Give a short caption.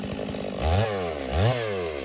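Large two-stroke chainsaw with a long bar revved in a series of short throttle blips.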